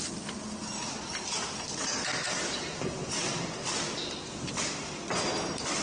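Handling noise from a CNC gantry's servo motor being disconnected by gloved hands: irregular clicks, knocks and scrapes of cables and connectors, with the loudest knock and scrape about five seconds in, against a steady workshop background noise.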